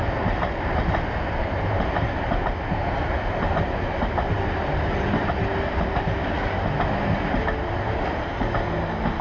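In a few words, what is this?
steam train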